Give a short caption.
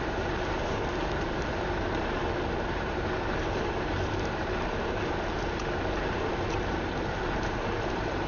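Steady hiss and hum of a single-burner camping gas stove heating a small frying pan of frozen takoyaki.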